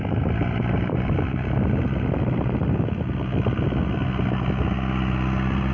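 Diesel tractor engine running while a tractor on cage wheels puddles a flooded paddy field. The sound is rough and uneven at first and settles into a steady hum from about four and a half seconds in.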